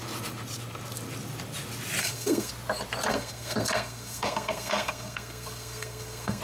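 A handful of sharp metallic clicks and knocks, starting about two seconds in, as a drum-brake wheel cylinder is clamped in a steel bench vise and the rubber brake hose is tightened into it with an open-end wrench. A steady low hum runs underneath.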